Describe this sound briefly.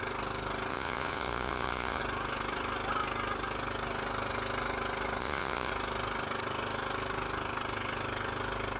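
Inboard engine of a motorised outrigger boat (bangka) running steadily under way, with wind and water noise.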